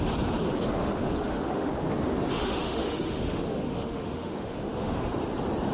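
Small waves breaking and washing up a sandy beach, with wind buffeting the microphone. A heavier wind rumble drops away suddenly under half a second in, and a wave's wash swells briefly around two and a half seconds in.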